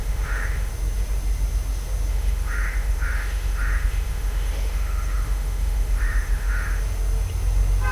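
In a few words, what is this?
crow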